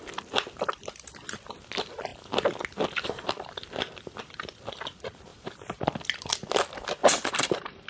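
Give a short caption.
Close-up crunching and chewing of large cooked prawns, their shells cracking as they are pulled apart by hand and bitten, in a string of irregular crackles.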